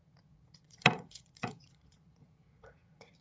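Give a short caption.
A handful of plastic-handled makeup brushes being handled and clattered together.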